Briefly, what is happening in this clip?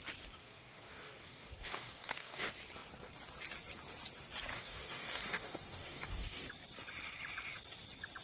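Night insects, crickets, keeping up a steady high-pitched shrill, with scattered soft rustles and clicks of someone moving slowly through undergrowth.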